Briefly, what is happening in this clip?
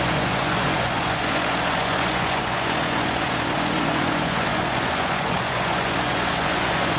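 Light single-engine propeller aircraft running at low power as it taxis past, a steady engine and propeller drone.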